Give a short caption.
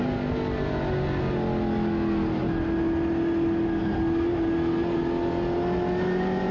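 In-car sound of an Outlaw Late Model race car's V8 engine under race load, its pitch swelling and sagging with each straight and corner.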